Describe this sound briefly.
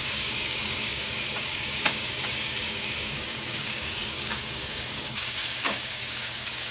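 Sliced onion sizzling in a hot non-stick frying pan, stirred with a spatula that knocks lightly against the pan a few times.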